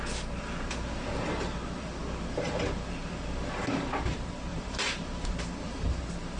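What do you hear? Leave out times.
Handheld manual can opener cutting around a tin can's lid: a few separate sharp clicks.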